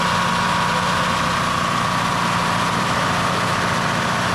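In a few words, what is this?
engine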